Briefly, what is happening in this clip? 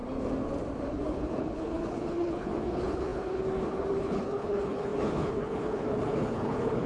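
81-717/714 metro train heard from inside the car while accelerating away from a station.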